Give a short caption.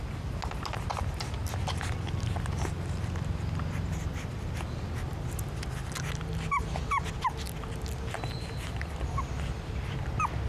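Newborn puppies nursing, with scattered wet suckling clicks. They give short high squeaks and whimpers.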